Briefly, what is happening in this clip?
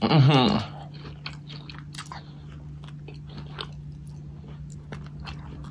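Close-up chewing and biting of a crispy battered fried chicken wing: many small, sharp crunching clicks and mouth noises, over a steady low hum.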